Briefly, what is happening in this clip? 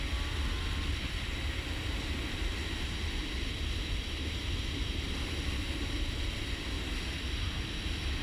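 Honda CBR1000RR Fireblade SP's inline-four engine at track speed, heard through heavy wind rush on a shoulder-mounted camera.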